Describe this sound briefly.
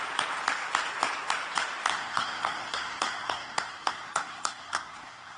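Audience applauding.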